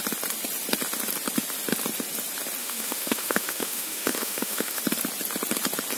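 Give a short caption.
Gentle rain falling steadily, a dense patter of individual raindrops, its sound shifting slightly a few times.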